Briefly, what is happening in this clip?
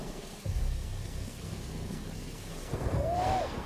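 Thunder rumbling over steady rain.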